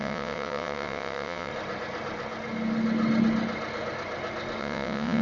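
Milling machine running, its end mill cutting an angled face on a mild steel bar with the side of the cutter: a steady machine hum with a held low tone. The cutting sound swells louder twice, a little past halfway and again near the end.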